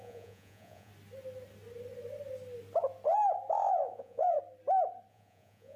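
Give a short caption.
Spotted dove (derkuku) cooing: soft, drawn-out coos.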